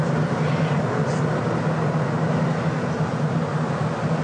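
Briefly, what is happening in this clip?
Steady airliner cabin noise in flight: a constant drone of engines and airflow with a low hum underneath.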